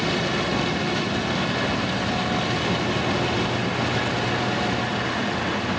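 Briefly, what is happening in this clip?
Case IH 2166 Axial-Flow combine running as it harvests corn.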